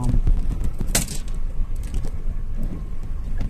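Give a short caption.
Sea water sloshing and splashing against a fishing boat's hull over a steady low rumble, with a few sharp knocks and splashes scattered through.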